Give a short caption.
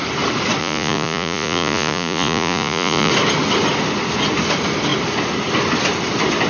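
John Deere 1433 four-string small square baler working in hay.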